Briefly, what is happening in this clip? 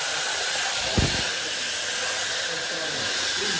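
Compressed air hissing steadily through a float-type aircraft carburetor with its throttle open, blown in from a hose to simulate engine intake airflow.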